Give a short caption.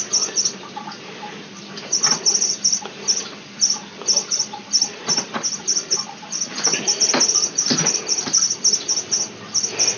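A light-up squeaky cat toy, dangling from a door handle, giving rapid high-pitched squeaks in repeated bursts as a cat bats at it. A few light knocks come as the cat paws at the toy and the door.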